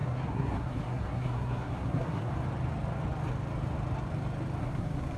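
Ride train's engine running with a steady low drone while the train moves along.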